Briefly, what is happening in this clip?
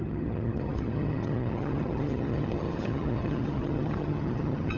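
City street traffic noise with a steady low hum, and footsteps on the pavement.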